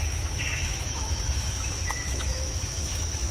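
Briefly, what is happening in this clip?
Steady high-pitched insect drone over a low rumble.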